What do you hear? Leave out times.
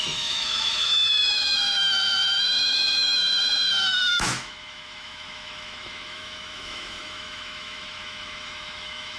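After a couple of clicks, a 12 V 20 RPM DC gear motor starts with a steady whine, winding fishing line onto a wooden spool.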